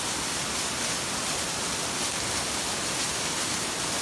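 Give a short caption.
Steady, even rushing of falling water.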